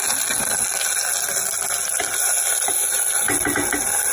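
Chopped onions sizzling in oil in a pressure cooker, a steady hiss. A little after three seconds in, a few quick clinks of metal on metal as chopped tomatoes and coriander are tipped in from a steel plate.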